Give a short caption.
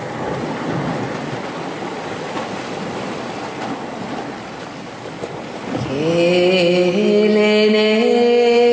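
Ocean surf washing onto the beach.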